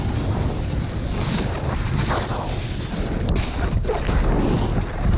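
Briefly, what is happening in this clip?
Loud wind buffeting the microphone of a pole-held GoPro, a heavy low rumble, over the hiss and scrape of a snowboard carving across groomed snow, swelling with each turn.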